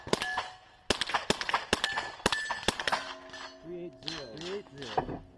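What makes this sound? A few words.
gunshot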